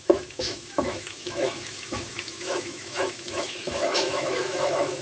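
Wooden spoon stirring and scraping flour and tomato paste as they fry in butter in a nonstick pot: a continuous sizzle with frequent short scrapes of the spoon on the pan.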